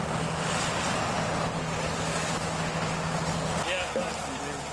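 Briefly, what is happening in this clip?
Heavy log truck's diesel engine running steadily as it passes along a wet, slushy street, with the hiss of traffic on the wet road.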